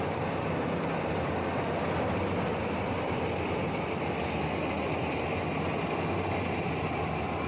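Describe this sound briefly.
Iseki HC80P rice combine harvester running steadily at close range while it cuts and threshes rice: a continuous engine drone with low humming tones under the even noise of the working machinery.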